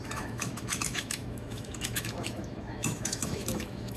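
Wire potato masher mashing pitted cherries in a glass bowl: clusters of light clicks and taps as the metal wire strikes the bowl, about half a second in, around two and a half seconds in, and once more near the end.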